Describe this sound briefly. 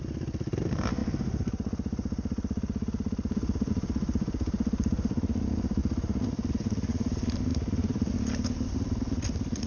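Dirt bike engine running steadily while being ridden along a trail, heard close up from the rider's helmet. Brush and sticks crackle and snap against the bike now and then.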